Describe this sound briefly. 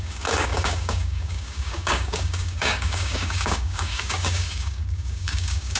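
Bubble wrap and plastic packaging crinkling and rustling as parts are unwrapped by hand, with a few sharper clicks in between.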